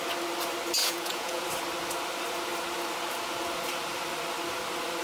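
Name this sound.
hammer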